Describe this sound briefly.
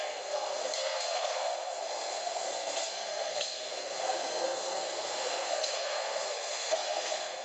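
Indistinct crowd chatter and general arena noise around a small combat-robot fight, with scattered sharp knocks throughout.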